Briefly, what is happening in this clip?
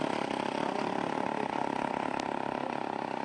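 Small motorcycle engine of a homemade wooden motorcycle running as it rides up the street and past.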